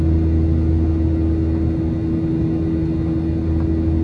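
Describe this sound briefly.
Cabin sound of a Boeing 737-900ER's CFM56-7B26 turbofan engines at climb power, heard from a window seat beside the wing.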